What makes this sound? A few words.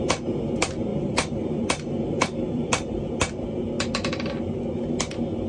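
hammer on anvil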